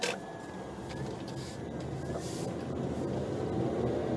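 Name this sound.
car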